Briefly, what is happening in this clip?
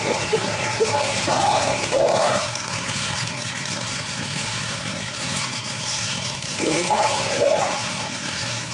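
John Deere super stock pulling tractor engine.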